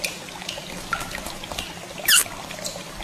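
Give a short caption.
Hot-spring bath water trickling and pouring, with faint drips and small clicks.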